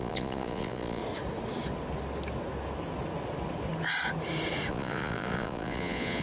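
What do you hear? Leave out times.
A person eating squid, with a few short wet mouth sounds while chewing.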